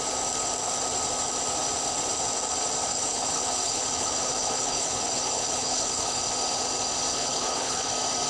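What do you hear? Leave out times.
Lathe spinning a cast-resin turning blank while a hand-held turning tool cuts into it, throwing off resin shavings, over a steady machine noise with a few constant whines.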